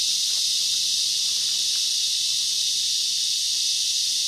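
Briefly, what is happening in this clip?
Steady, high-pitched drone of a tropical rainforest insect chorus.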